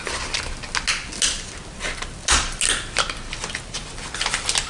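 Waxed paper wrapper of a 1985 Garbage Pail Kids wax pack being peeled open by hand: faint, irregular crinkles and crackles, the sharpest about two and a half seconds in.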